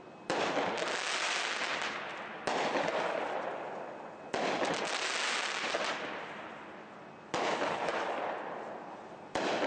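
Dominator Fireworks Exoskeleton, a 12-shot 200-gram cake, firing its shells: five loud bangs about two seconds apart, each followed by crackling that fades away.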